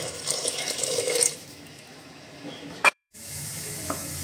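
Water poured in a stream into an aluminium pressure cooker holding lentils and spices, splashing for about a second and a half and then trailing off. A short click comes about three seconds in, followed by a brief dropout of all sound.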